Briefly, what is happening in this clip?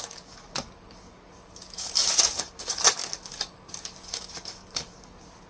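Plastic shrink wrap and foil trading-card pack wrappers crinkling and tearing under the hands, in many short crackling bursts.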